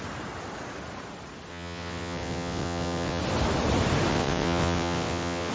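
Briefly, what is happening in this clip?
Ocean waves washing onto a shore.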